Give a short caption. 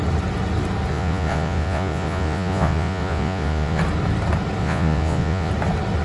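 A pot of water boiling with a steady low rumble, with scattered small clicks as wooden chopsticks pull apart blocks of instant noodles in it.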